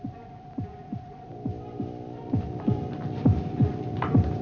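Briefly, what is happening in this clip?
Film soundtrack suspense effect.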